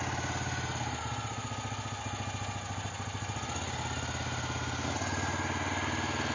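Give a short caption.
Homemade articulated four-wheel-drive mini tractor's engine running as it drives over snow, its pitch rising and falling.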